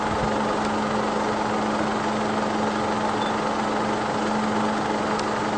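Vehicle engine idling steadily: an even hum with one constant low tone.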